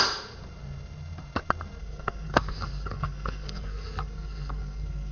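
One loud, sharp snap of the Bauer T-192 Super 8 projector's frame-rate switch (18/24 frames per second) being pressed, followed over the next few seconds by several lighter clicks and knocks of hands handling the projector's plastic body.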